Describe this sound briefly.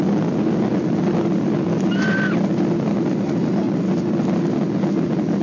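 Steady, loud cabin noise inside a Boeing 737-800 in flight: the jet engines and rushing airflow heard through the fuselage.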